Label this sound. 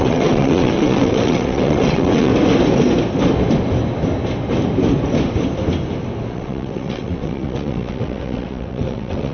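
diesel locomotive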